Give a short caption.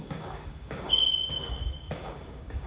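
Footsteps walking on a wooden floor.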